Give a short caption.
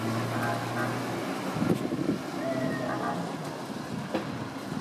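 Street traffic noise.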